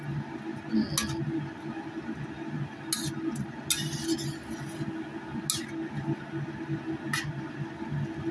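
Spatula stirring fish and pea eggplants in a pan of coconut-milk broth, with a few sharp clicks of the spatula against the pan and a short scraping swish in the middle, over a steady low hum.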